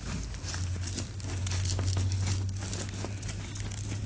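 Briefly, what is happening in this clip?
Latex balloons being handled, twisted and tied by hand, giving a run of rubbing and crinkling crackles. A low steady hum sits underneath for most of it.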